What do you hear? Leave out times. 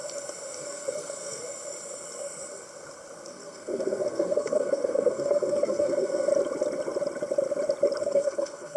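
Scuba diver breathing through a regulator underwater: three long exhales, each a rush of bubbling regulator exhaust, with two shorter hissing inhales between them.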